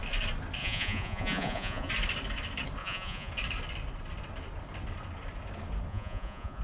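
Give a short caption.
Outdoor city traffic by a river: a steady low rumble.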